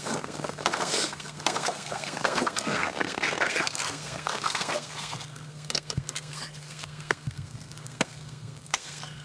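Small fire of dry sticks and grass crackling and hissing as it catches. The crackling is dense at first and thins to scattered sharp pops from about five seconds in.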